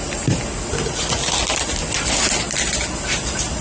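A single thump, then a run of light crackling and scraping as cornstarch is scooped and tipped into a plastic bowl.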